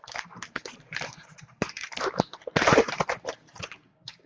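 2014-15 SP Authentic hockey card pack's foil wrapper crinkling and tearing as the pack is opened and the cards handled. It is a run of irregular crackles and rustles, and the longest and loudest comes a little past two seconds in.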